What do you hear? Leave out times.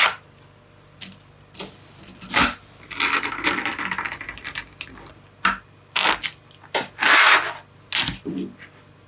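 Small magnetic buckyballs being worked by hand: a card scraped through a sheet of them and the rows pulled apart and snapped together, giving short rustling scrapes and sharp clicks.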